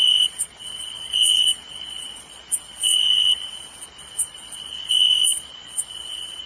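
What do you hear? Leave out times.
Night insect chorus: crickets trilling near one high pitch.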